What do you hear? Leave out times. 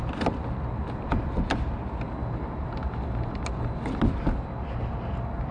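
Irregular sharp clicks and taps of small plastic trim fasteners being handled and fitted into a car's trunk-lid liner, over a steady low rumble.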